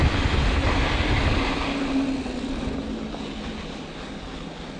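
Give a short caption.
Wind buffeting the microphone and knobby tyres rolling over dirt and gravel as a mountain bike rides a desert trail, with a steady hum underneath.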